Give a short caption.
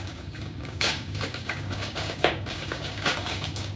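Plastic poly mailer bag crinkling and rustling as it is torn open by hand, in a handful of short sharp crackles over a steady low hum.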